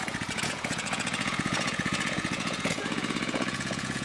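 The small single-cylinder engine of a 107cc ATV running steadily with a fast, even firing rhythm. It has trouble holding an idle, and its idle screw has just been turned up a little.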